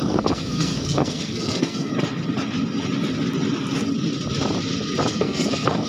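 Passenger express train rolling along the track, heard from inside a coach at an open door or window: a steady rumble of wheels on rails with scattered sharp clicks.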